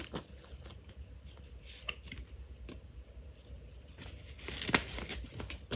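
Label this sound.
card pack wrapper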